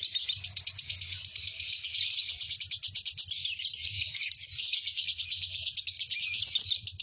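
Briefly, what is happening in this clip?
Caged lovebirds chattering in rapid high-pitched bursts with short breaks.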